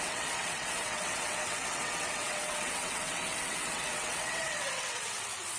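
Handheld angle grinder running against the edge of a granite strip to finish it, a steady high whine over a hiss. About four and a half seconds in it is switched off, and its whine falls as the disc spins down.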